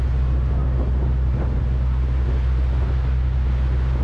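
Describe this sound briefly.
Steady low drone of a ferry's engines underway, with wind buffeting the microphone.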